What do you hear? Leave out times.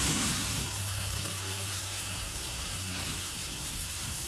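Industrial machinery noise on a drum oil filling line.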